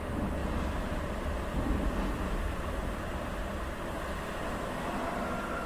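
Sapporo subway 9000 series rubber-tyred train running between stations, heard from inside the car as a steady deep rumble. A steady high tone comes in near the end.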